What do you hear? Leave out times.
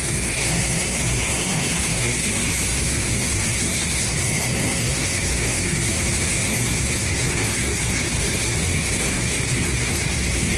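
Steady, even rushing noise with a low rumble underneath and no distinct events.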